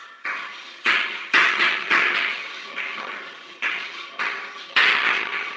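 Chalk writing on a blackboard: a quick, irregular run of chalk strokes, about two a second, each starting with a sharp tap on the board and trailing off in a short scrape.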